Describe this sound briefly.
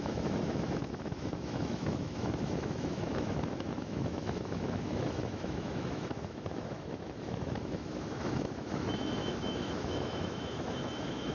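Wind buffeting the phone's microphone on a moving Hero Xtreme 160R motorcycle, over the bike's running single-cylinder engine and road noise.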